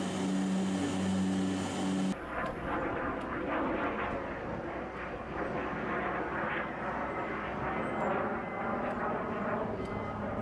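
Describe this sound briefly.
Twin-engine propeller airplane during its takeoff roll, heard from on board: a loud, steady engine and propeller drone with a strong low hum.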